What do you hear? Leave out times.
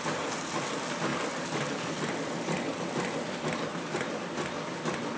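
Flow-wrapping packaging machine running close up.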